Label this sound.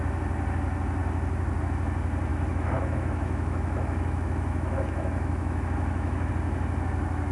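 diesel engine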